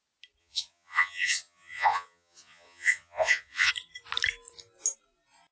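Irregular small wet clicks and plops of water drops, a dozen or so scattered over a few seconds, some ringing briefly with a short tone.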